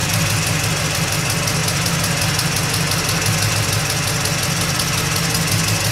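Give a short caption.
Axial SCX10 radio-controlled crawler's electric motor and gear train droning steadily as it drives over a dirt trail, heard through its onboard camera.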